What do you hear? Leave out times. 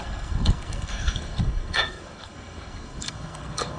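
Steel knife and fork clinking and scraping on a ceramic plate while cutting food.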